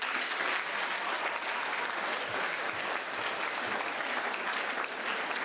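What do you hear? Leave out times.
Audience applauding.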